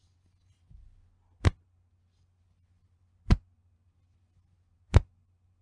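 Bra's elastic band snapped three times, each a sharp, short slap ("pechin") about two seconds apart, after faint rustling of the fabric.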